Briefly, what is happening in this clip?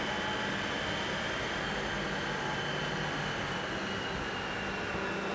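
Steady loud rush of a large chassis-dyno cooling fan.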